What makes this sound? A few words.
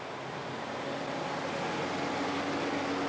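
fire engine siren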